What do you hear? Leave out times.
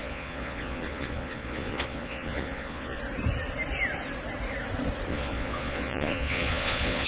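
Forest ambience: a steady high-pitched insect drone, with short bird chirps now and then.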